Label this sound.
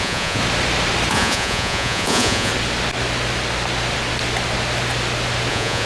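water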